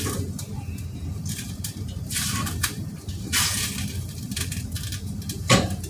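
Water splashing at a kitchen sink in short, irregular bursts, with a few sharp clicks of things being handled.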